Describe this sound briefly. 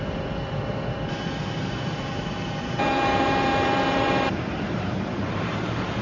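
Steady engine and machinery noise from a ship and boats, with a drone of several steady tones.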